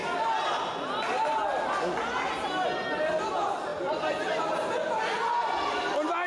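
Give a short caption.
Many overlapping voices of spectators chattering and calling out around a boxing ring in a large hall.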